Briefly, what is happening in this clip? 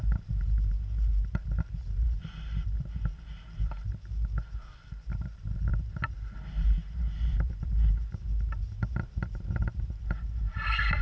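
Chairlift ride.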